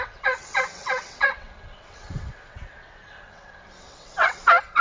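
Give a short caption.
Turkey calling.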